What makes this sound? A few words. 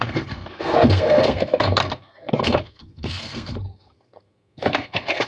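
toy packaging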